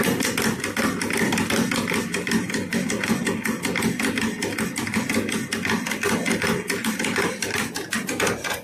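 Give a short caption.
Hand feed pump on a model steam boiler being worked to pump water into the boiler.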